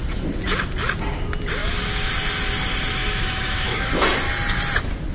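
Ridgid cordless drill/driver spinning out a fastener on the engine: two short blips of the trigger about half a second in, then a steady run of about three seconds with a whine that rises as the motor spins up, cutting off near the end.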